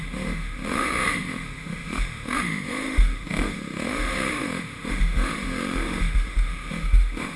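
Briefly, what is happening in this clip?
Honda CRF250R's single-cylinder four-stroke engine revving up and falling back again and again as the bike is ridden hard over a rough dirt track, with sharp knocks and clatter from the bumps, heard from a camera mounted on the bike.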